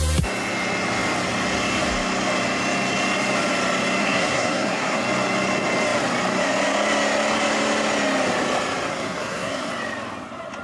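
CFMoto X8 820 quad's V-twin engine running under way, its pitch rising and falling with the throttle and easing off near the end.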